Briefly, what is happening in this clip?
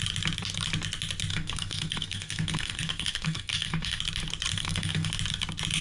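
Fast, continuous typing on a Hand Engineering Haus custom mechanical keyboard: lubed and filmed retooled Cherry MX Black linear switches in a top-mounted full aluminium plate with no sound dampening, under CRP keycaps. A dense, unbroken run of keystrokes.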